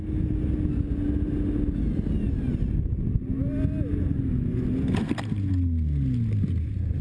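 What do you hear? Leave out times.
Snowmobile engine running under the rider with its pitch rising and falling as the throttle works.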